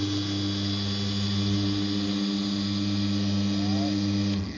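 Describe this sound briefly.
Ryobi cordless dual-action polisher running steadily under load with a hum and whir.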